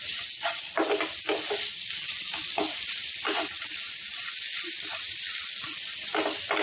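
Wooden spatula stirring and scraping flattened rice with banana pieces and grated coconut around a nonstick frying pan, in irregular scrapes and taps, over a steady sizzle from the pan.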